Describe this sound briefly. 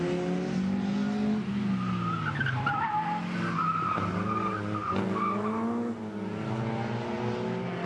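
Small race cars' engines revving up and falling back again and again through gear changes as they are driven hard around a track.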